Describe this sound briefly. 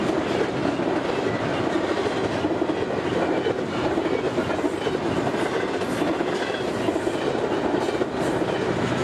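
Double-stack container train's well cars rolling past close by: a steady rumble with the clatter of wheels over rail joints.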